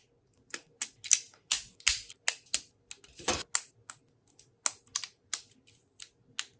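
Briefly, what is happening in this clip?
Lego bricks clicking as they are snapped together and picked from loose plastic pieces: a run of irregular, sharp plastic clicks, with a couple of louder knocks.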